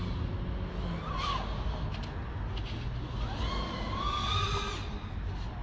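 Five-inch FPV freestyle quadcopter's motors whining as it flies, the pitch rising and falling with the throttle and loudest between about three and a half and five seconds in, over a steady low rumble.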